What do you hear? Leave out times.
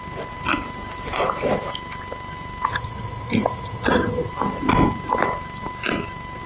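Husky gnawing a rawhide-style chew stick.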